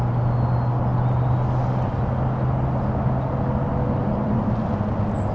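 Steady low outdoor rumble with a constant low hum under it, and a couple of faint, brief high chirps.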